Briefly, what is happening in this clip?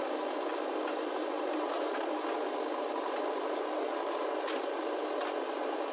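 JCB 3DX backhoe loader's diesel engine running steadily under load while the backhoe digs.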